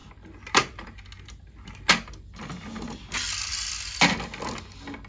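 Handling noise from a toy die-cast dump truck: a few sharp plastic-and-metal clicks as its tipper bed is tilted, then a rustling hiss that grows louder near the end.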